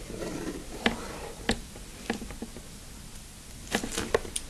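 Long fingernails tapping and clicking on a cardboard box as it is handled: a handful of light, separate clicks.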